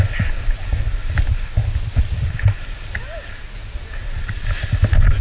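Wind rumble and handling bumps on an action camera's microphone: an uneven low rumble with sudden thumps right at the start, about two and a half seconds in, and the loudest about five seconds in, with a few faint clicks between.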